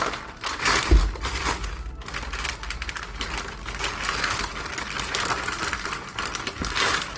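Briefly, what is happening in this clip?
A plastic poly mailer bag being torn open and crumpled by hand, a continuous crinkling and crackling of thin plastic, with a few dull thumps as the package is handled.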